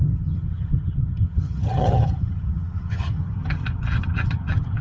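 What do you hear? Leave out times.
Hand work on a drum brake assembly's shoes and hardware.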